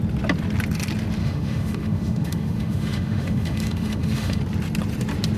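Steady low hum of the car, heard inside the cabin, with scattered light crinkles of paper food wrappers and chewing, one sharper crinkle about half a second in.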